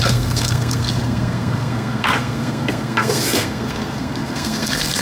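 Plastic plant pot scraping and scooping moist potting soil, with a few brief scrapes in the middle; near the end, loose soil pours from the pot onto the substrate in a dense crackle.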